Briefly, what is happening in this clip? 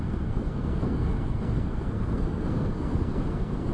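Steady wind rush buffeting the microphone, mixed with road noise, while riding a Yamaha NVX V2 scooter at speed; no clear engine note stands out.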